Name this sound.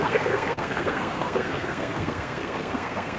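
rain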